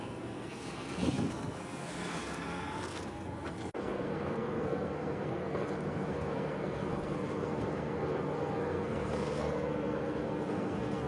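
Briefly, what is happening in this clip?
A boat's engine running under wind and water noise.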